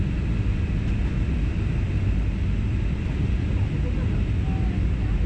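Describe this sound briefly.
Steady cabin noise inside an Airbus A320-family jet airliner on descent: a deep, even rush of engines and airflow with a faint high whine riding on top.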